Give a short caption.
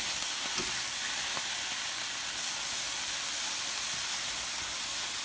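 Chopped collard greens, onions and freshly added diced tomatoes sizzling in olive oil in a skillet on high heat, turned over with metal tongs. There are a few light clicks of the tongs against the pan.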